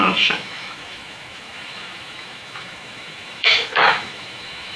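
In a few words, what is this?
spoon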